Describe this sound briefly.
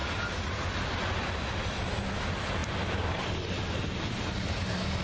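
Loaded coal gondolas of a Union Pacific coal train rolling past: the steady noise of steel wheels on the rails, with no distinct clicks.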